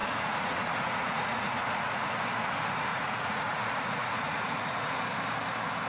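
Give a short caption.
New Holland TR86 combine running while harvesting corn.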